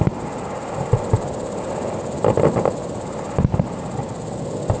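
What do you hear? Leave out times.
Distant fireworks bursting at irregular intervals, single bangs and short clusters of reports, heard from about 2 km across a lake. A steady high chirring of insects runs underneath.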